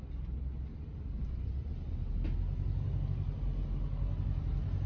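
Low, steady rumble of a Volvo B5TL / Wright Gemini 3 double-decker bus's engine and running gear, heard from inside the lower deck. It grows louder about two seconds in, and there is a faint click shortly after.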